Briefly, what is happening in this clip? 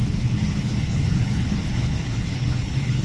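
Steady low rumble inside the cabin of a Boeing 777 taxiing after landing, its engines running at low thrust.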